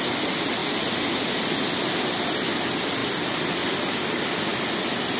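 Waterfall pouring down a cliff into a pool: a steady, loud rush of falling water.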